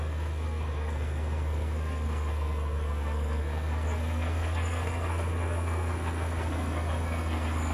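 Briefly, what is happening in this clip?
A LiuGong crawler bulldozer's diesel engine runs steadily under load as the dozer pushes soil with its blade, giving a deep, continuous drone.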